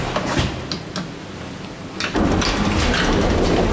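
Click of a car button being pressed in a 1984 Schindler elevator. About two seconds later the door operator starts with a steady low hum, and the car doors begin sliding shut with light clicks and rattles.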